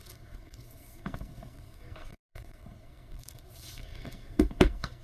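Trading cards and their paper and plastic packaging being handled: rustling and crinkling, with a few sharp clicks about four seconds in.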